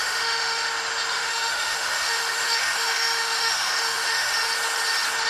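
Handheld rotary tool running at a steady speed with a small burr bit grinding the cable exit of a plastic motorcycle throttle grip, a steady whine over a grinding hiss. The burr is cleaning and smoothing the exit so the throttle cable runs without fraying.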